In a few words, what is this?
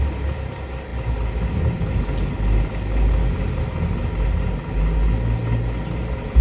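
rumble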